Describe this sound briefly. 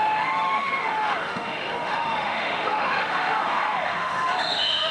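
Spectators near the microphone talking and calling out over one another.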